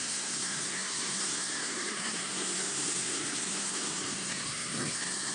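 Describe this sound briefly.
Walk-behind concrete power trowels, their small engines running steadily as the rotating blades float a freshly poured concrete slab.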